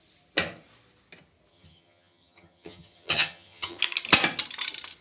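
Hand tools knocking and clattering: a sharp knock about half a second in, then a quick run of clicks and clatters from about three seconds, as a screwdriver is worked at the washer dryer's door frame and laid down on the tiled floor.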